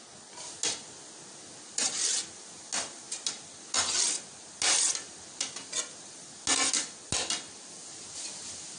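A metal spoon scraping grated pumpkin off a plate into a metal cooking pot, in a dozen or so short, irregular scrapes and clinks.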